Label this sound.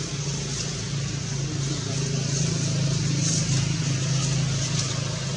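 vehicle engine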